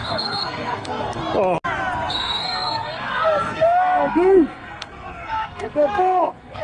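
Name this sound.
crowd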